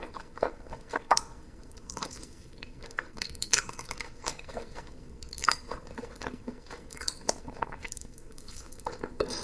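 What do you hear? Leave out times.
Close-miked chewing of chewy Korean rice cakes (tteok) in a sticky red sauce, with many irregular sharp mouth clicks and smacks.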